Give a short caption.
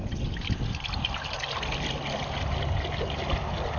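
Water pouring in a steady stream from a large plastic bottle into a stainless steel pot, splashing on the water in the pot.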